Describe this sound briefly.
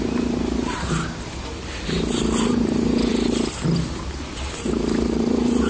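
Cat purring during nursing, in three long stretches with short breaks between.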